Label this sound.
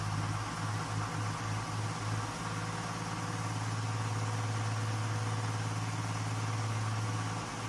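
engine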